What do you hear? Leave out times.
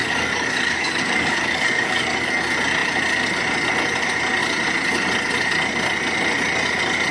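Truck-mounted borewell drilling rig running while drilling, its rod turning in the hole as air blows rock cuttings and dust out: a loud, steady machine noise with a high whine over it.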